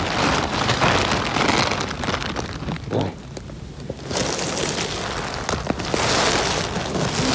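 Soft, uneven rustling noise. It drops almost to quiet for a second or so about two and a half seconds in, then resumes with one sharp click about five and a half seconds in.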